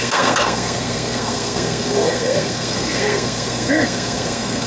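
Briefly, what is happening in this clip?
Steady sizzling of beef patties and egg-soaked bread frying in several stainless steel pans on a gas range, with scattered sharp clanks of pans and utensils being handled.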